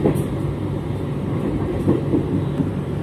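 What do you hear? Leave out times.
Passenger train running at speed, heard from inside the coach.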